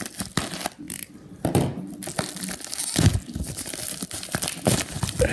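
White plastic poly mailer being torn open and crinkled by hand, in irregular rips and rustles, with one sharp rip about three seconds in.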